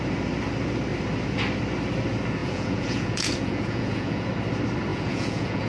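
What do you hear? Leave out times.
Steady low drone of machinery and ventilation.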